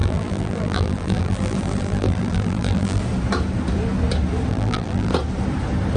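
Metal ladle stirring pork pieces in a wok, clinking and scraping against the steel about every half second to second over a steady sizzle of frying, with a low hum underneath.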